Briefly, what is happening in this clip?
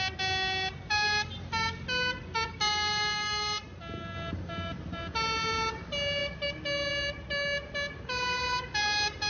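Bus's Basuri telolet horn playing a tune of quick tooting notes, one after another at changing pitches, over the low rumble of traffic and motorbikes.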